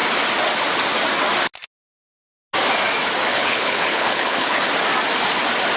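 Waterfall water rushing and splashing, a steady, even noise. It cuts out abruptly about one and a half seconds in and resumes a second later at the same level.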